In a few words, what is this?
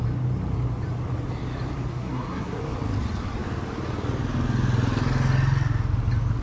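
motor vehicle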